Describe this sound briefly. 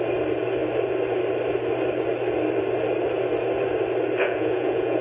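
Steady hiss with a low hum underneath: the background noise of the recording, with no other sound in it.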